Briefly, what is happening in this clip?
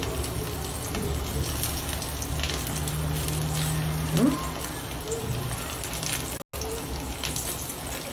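Syrniki (cottage-cheese pancakes) sizzling in oil in a non-stick frying pan: a quiet, steady frying crackle.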